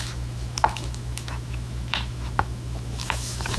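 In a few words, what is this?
plastic wrapper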